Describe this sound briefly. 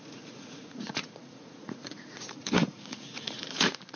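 Protective plastic film being peeled off a new HTC One smartphone.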